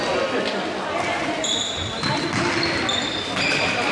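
Players' shoes squeaking on a sports-hall floor during indoor youth football: several short, high squeaks, with thuds of the ball being kicked, echoing in the large hall.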